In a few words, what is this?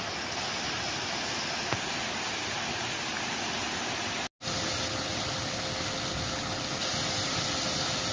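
river water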